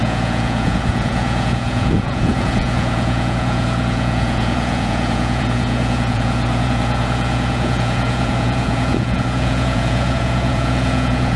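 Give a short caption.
Detroit Diesel Series 60 diesel engine of a 1993 Freightliner FLD dump truck running.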